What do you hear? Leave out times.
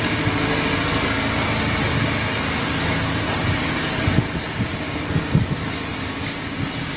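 Steady machinery hum in an outdoor work yard.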